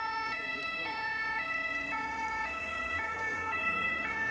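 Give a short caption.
French SAMU ambulance two-tone siren, alternating between a high and a low note.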